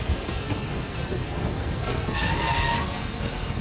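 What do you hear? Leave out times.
Steel-wheeled passenger coaches rolling past at low speed: a steady rumble of wheels on rail.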